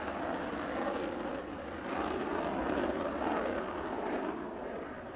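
Single General Electric F110 turbofan of a Mitsubishi F-2 fighter at full afterburner during takeoff: a steady, loud jet roar that eases off slightly near the end as the aircraft climbs away.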